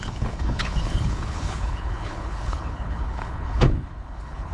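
Car running and rolling slowly, heard from inside the cabin as a steady low rumble, with a sharp thump about four seconds in.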